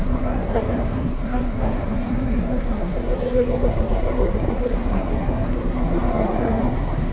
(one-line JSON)
{"title": "Taipei, Taiwan - Take the MRT", "date": "2012-12-05 20:59:00", "latitude": "25.10", "longitude": "121.52", "altitude": "8", "timezone": "Asia/Taipei"}